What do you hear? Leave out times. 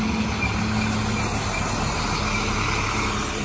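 Arriva LINT diesel multiple unit running into the station.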